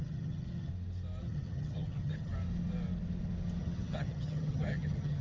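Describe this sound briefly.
Cabin sound of a 700 hp Volvo 745 wagon with a big Holset HX40 turbo, its engine droning steadily on the road.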